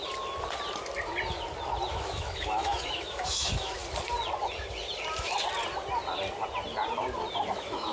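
Poultry calling: many short, high peeping chirps scattered throughout, faint, with a brief rustling burst about three and a half seconds in.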